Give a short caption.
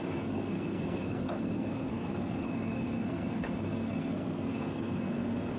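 Steady high-pitched jet whine and rumble on an airport apron, heard from inside an airport shuttle bus.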